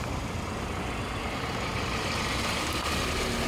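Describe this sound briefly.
A road vehicle passing by.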